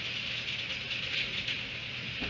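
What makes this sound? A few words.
ambience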